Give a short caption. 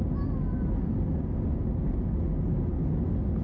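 Steady, loud low rumble of a moving vehicle, with faint voices in the background.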